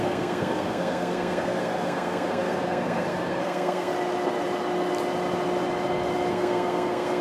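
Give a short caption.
A 415 series AC/DC electric multiple unit standing with its equipment running.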